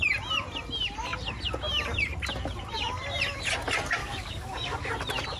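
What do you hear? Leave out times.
A flock of chickens clucking and chirping nonstop, many short falling calls overlapping, with a few sharp clicks.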